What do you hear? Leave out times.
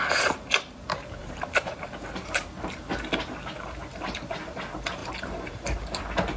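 Close-miked slurping and chewing of hot-pot noodles in broth: a dense, irregular run of wet mouth clicks and sucking sounds, louder in stretches.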